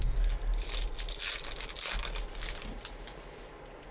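Foil wrapper of a Topps Holiday baseball card pack being torn open by hand: crinkling and tearing for about two seconds, loudest near the two-second mark, then dying away.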